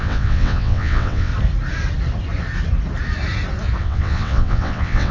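Domestic ducks quacking, many short irregular calls overlapping, over a steady low rumble.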